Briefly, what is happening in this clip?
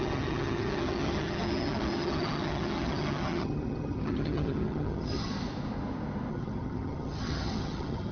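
Metro train running through an underground station: the rumble of the cars and wheels, with the traction motors' whine rising in pitch as the train gathers speed.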